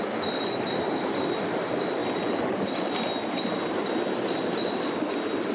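Mountain stream running steadily, a constant rush of flowing water.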